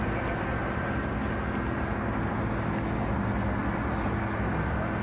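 Single-engine light aircraft towing a banner overhead, its piston engine and propeller giving a steady hum.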